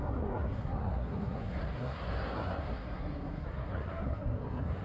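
Strong wind buffeting the microphone over rough surf breaking on the shore: a steady rushing noise with a heavy low rumble.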